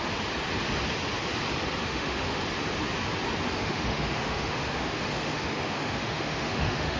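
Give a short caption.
Steady rushing noise of the Salto São Francisco, a waterfall of about 196 m, falling into its gorge.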